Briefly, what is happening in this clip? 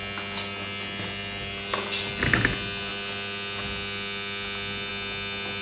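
A steady electrical hum made of several level tones, with scattered light clicks and taps as a foam RC model's control surface is pressed and flexed at its hinges.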